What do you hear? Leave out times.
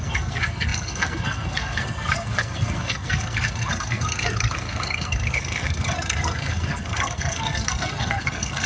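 Wind rumbling on the microphone, with old tractor engines running in the background.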